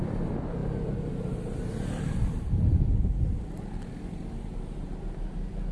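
Engine and road noise of a moving vehicle, a steady low rumble. It swells louder for about a second near the middle, then eases back.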